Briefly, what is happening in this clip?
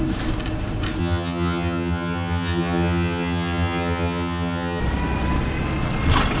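Scania OmniLink CL94UB city bus under way: its diesel engine running, with pitch rising and falling as it speeds up and changes gear, and occasional knocks and rattles.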